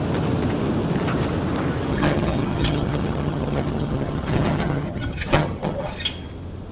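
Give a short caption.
Storm wind blowing steadily, sound-designed as an Arctic gale.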